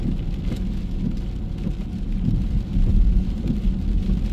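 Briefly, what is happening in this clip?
Road traffic on wet streets: car engines running and passing over a heavy low rumble, with a faint hiss of rain.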